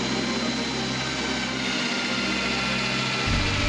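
Cordless drill running steadily under load against the wooden side of a box, its motor whine dropping a little in pitch as it works.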